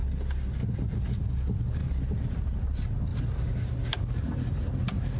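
A car driving slowly over a rough, potholed dirt road, heard from inside the cabin: a steady low engine and road rumble, with a few sharp clicks and knocks, the clearest about three and a half seconds in and several more near the end.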